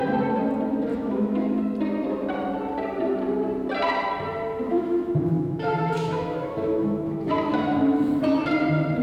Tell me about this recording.
Inside the small newly renovated church. The sound of a string quartet, performing a composition by Bojan Vuletic during Asphalt Festival. soundmap nrw - social ambiences and topographic field recordings